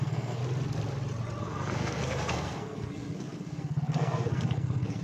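Fishing boat's engine running with a steady low throb, a brief rushing hiss rising over it about halfway through.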